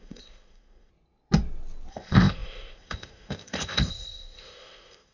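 Steel transmission gears and shaft of a Triumph Rocket 3 gearbox clinking and knocking together as they are handled. There are a few light clicks, then several sharp metallic knocks with a brief ring, the loudest about two and three and a half seconds in.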